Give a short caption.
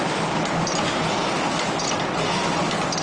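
Steady machine noise from a terminal crimping machine and the surrounding factory machinery running, with faint scattered ticks.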